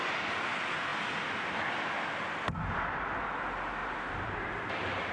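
Ice hockey play on an indoor rink: a steady scraping hiss of skates on the ice, and about two and a half seconds in one sharp crack followed by a short low rumble.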